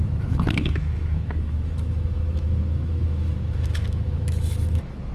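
A steady low mechanical hum that cuts off suddenly near the end. Over it come a few short scrapes and rattles as a plastic bowl of dry cat food is lifted and carried.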